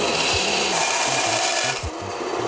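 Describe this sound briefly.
Bench band saw cutting a small epoxy-resin-and-wood guitar-pick blank, a steady rasping hiss of the blade through the material.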